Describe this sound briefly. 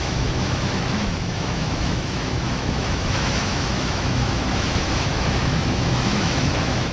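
Wind rushing over the microphone and water splashing from a small boat under way, a steady, loud noise with a low, even hum underneath.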